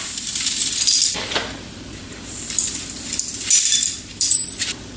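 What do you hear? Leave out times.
Small steel bolts, nuts and washers rattling and clinking in a metal mesh strainer as they are scooped out of a vibratory tumbler bowl.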